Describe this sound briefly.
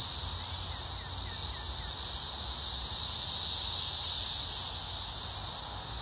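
Chorus of Brood X periodical cicadas in the trees.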